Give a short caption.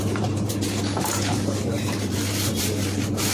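A steady low electrical hum.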